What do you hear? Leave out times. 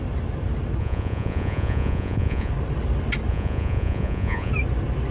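Semi truck's engine and road rumble, running steadily.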